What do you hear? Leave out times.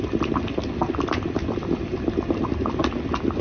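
Pork belly and greens soup boiling in an electric hot pot: a steady bubbling with many small pops.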